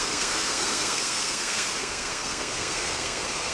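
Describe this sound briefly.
Sea surf washing against a concrete tetrapod breakwater.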